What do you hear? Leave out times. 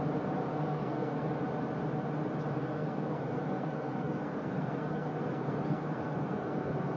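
A pair of diesel locomotives running steadily at low throttle as a slow work train crawls across a bridge, a constant engine drone with a fixed pitch.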